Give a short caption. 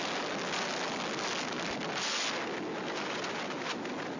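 Car travelling fast on a motorway: steady road and wind noise.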